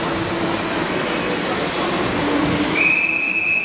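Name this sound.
whistle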